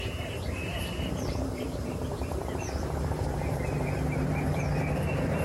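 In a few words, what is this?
bird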